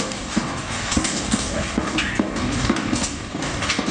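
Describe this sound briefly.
Armoured marionettes worked on a wooden stage.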